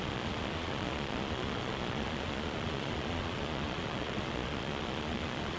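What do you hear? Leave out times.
Waterfall cascading over a series of low rock ledges: a steady, unbroken rush of water.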